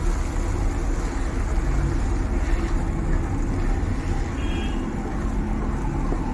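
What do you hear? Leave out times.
Wooden spatula stirring thick egg and prawn curry in a non-stick pan, over a steady rushing noise from the stove or kitchen.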